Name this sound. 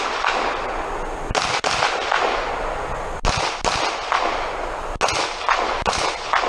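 pistol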